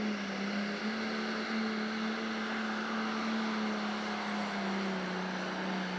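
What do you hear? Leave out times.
Pro stock pulling tractor's turbocharged diesel engine at full throttle under heavy load, dragging the weight-transfer sled. It holds loud, nearly steady high revs throughout.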